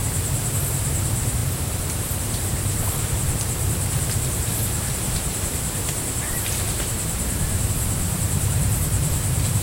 Lokovec, Čepovan, Slovenija - Three deers fighting for the territory